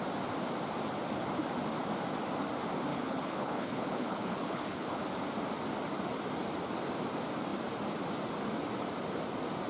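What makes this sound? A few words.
river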